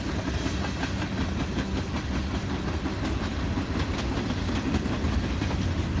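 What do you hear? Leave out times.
Freight cars rolling past.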